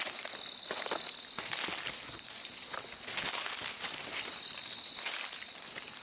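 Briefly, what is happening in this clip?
Night insects chirring in a steady, high continuous trill.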